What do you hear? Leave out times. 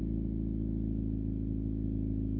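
Exhaust of a 10th-gen Honda Civic Si's 1.5-litre turbo four-cylinder through an aFe cat-back exhaust. It idles steadily just after start-up.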